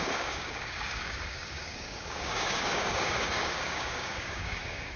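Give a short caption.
Ocean waves breaking in a steady rhythm.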